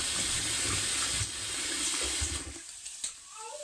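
Kitchen tap running into a metal pot of diced raw potatoes in a stainless steel sink, water splashing as a hand swishes the potatoes to rinse them; the water stops a little under three seconds in.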